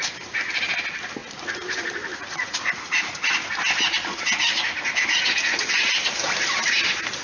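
African wild dogs giving high-pitched twittering calls at a fresh impala kill, the excited calling of a pack over its food. The calls come thick and fast through the middle and thin out near the end, with scattered small clicks.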